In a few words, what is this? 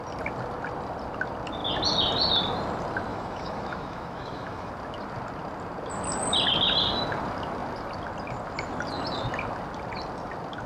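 bird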